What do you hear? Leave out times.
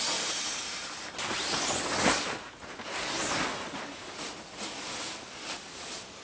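Nylon fabric rustling and scraping as a bivy bag is spread out on a groundsheet.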